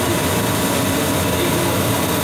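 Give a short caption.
CO2 laser cutting machine at work cutting a design out of MDF: a steady mechanical whir runs throughout.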